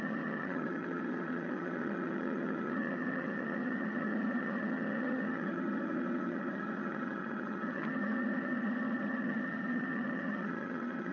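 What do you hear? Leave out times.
Rostock delta 3D printer's stepper motors whining as the print head traces a thin-walled square.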